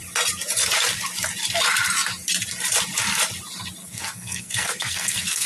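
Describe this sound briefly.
A metal spoon and spatula scrape and clank against a metal wok as a panful of whole mud crabs is stirred and tossed.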